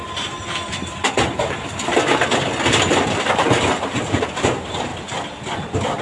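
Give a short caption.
Doosan DX340LCV excavator's diesel engine running under load as its bucket digs into broken rock and loads it into a dump truck. Rocks scrape and clatter loudly in three spells.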